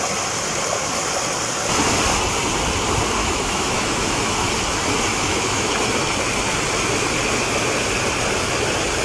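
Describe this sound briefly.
A river flowing steadily over rocks.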